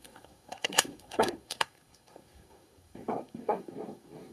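A quick run of light mechanical clicks and clacks from the .22 LR rifle being handled between shots, bunched about a second in, then a softer series of knocks from about three seconds in.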